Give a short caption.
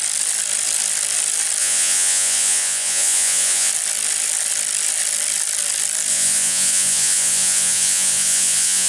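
Power tool spinning a socket on a long extension, backing out one of the long mounting bolts that hold an RV rooftop air conditioner to the roof.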